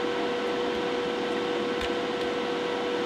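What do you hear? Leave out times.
Steady hum with a hiss from bench equipment, holding one tone throughout.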